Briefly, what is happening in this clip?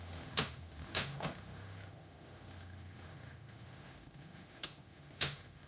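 Two Beyblade Burst spinning tops whirring and clashing in a plastic stadium, with sharp plastic clacks as they strike each other and the stadium.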